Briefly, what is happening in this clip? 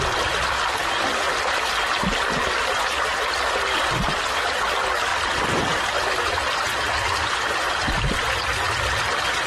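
Steady trickle of muddy water running along a small channel in the ground, with a few soft, low knocks scattered through it.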